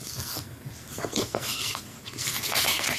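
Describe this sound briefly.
Paper and card rustling and tapping as the pages and tags of a handmade junk journal are handled and slid out of a pocket.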